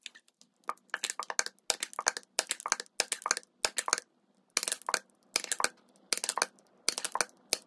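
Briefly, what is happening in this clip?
Hand-operated fluid pump squirting a thin mix of used motor oil and WD-40 into a gearbox.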